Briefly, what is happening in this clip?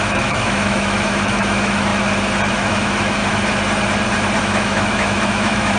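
MAHO MH400E milling machine running a thread-milling pass, its spindle turning a single-point HSS boring bar at 250 rpm through cast iron. The machine gives a steady hum with a higher whine above it.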